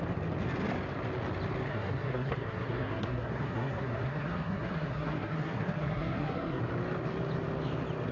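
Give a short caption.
Boat outboard motor running under throttle while the boat is powered up onto its trailer, with water churning behind it; the engine hum shifts up and down in pitch as the throttle changes.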